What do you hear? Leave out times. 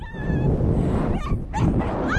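Two young women shrieking and laughing.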